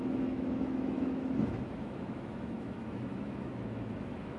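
Car engine and tyre noise heard from inside a moving car's cabin. The engine note holds steady, then drops sharply about one and a half seconds in, as the car shifts up a gear while gathering speed.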